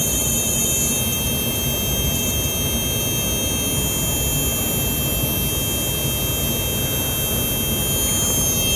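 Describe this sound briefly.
Automotive relays in a test circuit buzzing steadily as they switch rapidly, with a thin high whine over a low hum.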